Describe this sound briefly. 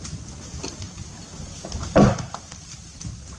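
Helko Werk Tasmanian axe chopping branches off a felled tree: about five sharp chops at uneven intervals, each a short crack of the axe biting into wood.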